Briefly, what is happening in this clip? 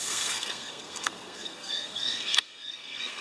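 Many birds chirping and calling in short, repeated notes over a steady low hiss of outdoor ambience.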